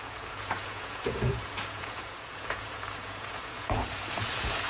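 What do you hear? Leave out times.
Food frying in a pan, a steady sizzle, as it is stirred, with frequent sharp taps and scrapes of the spoon against the pan.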